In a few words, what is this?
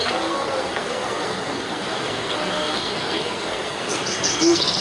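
songbird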